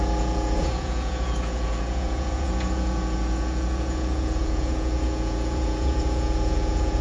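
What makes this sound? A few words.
electrical hum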